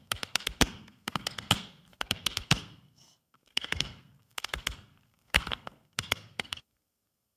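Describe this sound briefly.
Tap shoes striking the floor in quick, rhythmic phrases of unaccompanied tap dancing.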